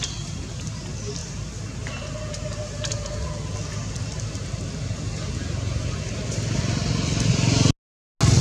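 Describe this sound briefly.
Outdoor background noise.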